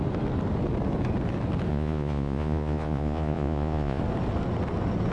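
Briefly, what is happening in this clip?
A 4-cylinder short-track race car's engine at racing speed, recorded onboard. Its pitch climbs along the straights and drops back as the throttle comes off for the turns, several times over.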